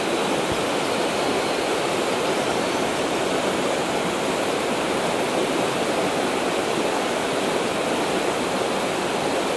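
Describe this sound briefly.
Rocky trout stream rushing steadily through whitewater riffles and pocket water.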